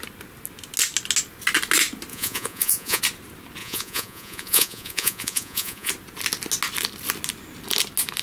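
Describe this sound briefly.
Plastic shrink-wrap being torn and peeled off a Blu-ray case, crinkling and crackling with many small clicks.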